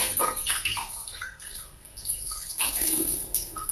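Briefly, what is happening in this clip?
Water pouring from a tilted glass vase into a glass bowl, a faint trickling splash with small drips, as the orchid roots' soaking water is drained off. It comes in two spells with a quieter gap between.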